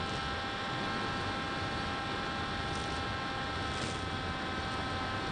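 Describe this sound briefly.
Motor and propeller of a radio-controlled FPV model airplane heard through its onboard camera: a steady whine over a loud rush of air.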